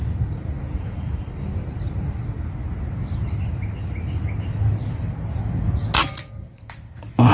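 A steady low outdoor rumble with faint bird chirps, then, about six seconds in, the single sharp crack of an air rifle firing a 13-grain slug. After a brief drop to near silence, a louder, muffled thump comes near the end.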